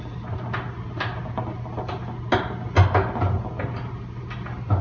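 Scattered light clicks and knocks at irregular intervals, a few every second or two, as bolts and nuts are worked into place on the honey extractor's top bar and the mounting bracket of its electric drive unit.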